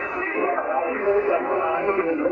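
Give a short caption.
A distant station's voice received over HF single-sideband and heard from the transceiver's speaker. It is thin and band-limited, as SSB radio audio is, and is calling or giving a contest exchange.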